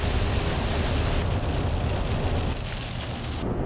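Steady hiss of rain and wet-road spray against a moving van, over the low rumble of the engine and tyres. The hiss cuts off abruptly near the end, leaving the rumble.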